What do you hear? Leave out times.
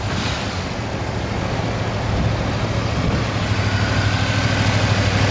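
Honda VFR750F's gear-driven-cam V4 engine idling steadily.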